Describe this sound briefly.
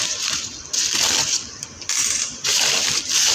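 Plastic and paper grocery bags rustling and crinkling in irregular stretches as they are handled, with a few short pauses.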